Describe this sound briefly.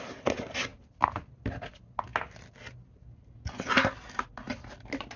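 Cardboard mailer box being torn open and unpacked.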